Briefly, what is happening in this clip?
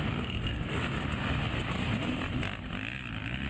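Many off-road dirt bike engines running at once as a pack of enduro riders passes, revving up and down with throttle and gear changes.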